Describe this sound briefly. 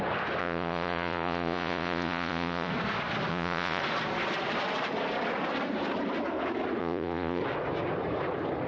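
BAE Hawk T1 jets flying low passes, their turbofan engines giving a rushing jet noise.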